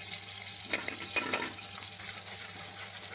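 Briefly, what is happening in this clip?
Oil heating in an aluminium pan over a gas burner.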